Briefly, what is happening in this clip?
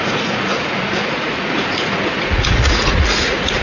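A person eating chicken.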